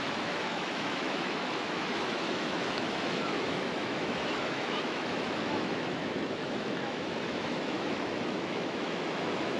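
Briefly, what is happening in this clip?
Sea waves washing ashore.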